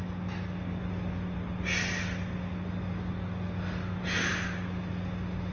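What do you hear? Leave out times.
A man's hard breaths while straining through pull-ups.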